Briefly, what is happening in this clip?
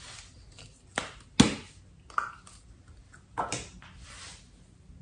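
Irregular clicks, knocks and light thuds, spaced unevenly with short clusters, like small objects being handled and set down.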